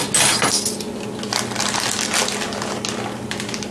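Metal measuring spoons clattering as they are picked up, the loudest burst coming about the first second, then lighter clicks and plastic crinkling as a bag of mini chocolate chips is handled and chips are scooped out.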